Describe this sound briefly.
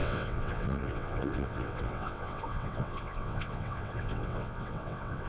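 Scuba diver breathing through a regulator underwater.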